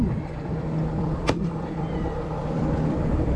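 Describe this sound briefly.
A fishing boat's engine running steadily.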